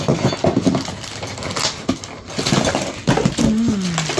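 Rummaging in a cardboard box: items knocking and rustling as cardboard and plastic toy packaging is shifted and pulled out, in irregular clicks and scrapes.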